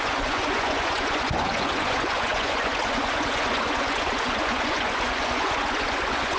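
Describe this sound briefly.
Shallow, rocky creek rippling steadily over stones in a riffle.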